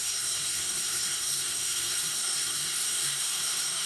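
Cordless drill with a 3/32-inch pilot bit spinning up and then running at a steady whine as it bores a pilot hole into a metal boat-frame tube.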